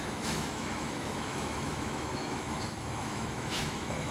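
Steady rumbling background noise, with two brief scratches of a marker writing on a whiteboard, about half a second in and near the end.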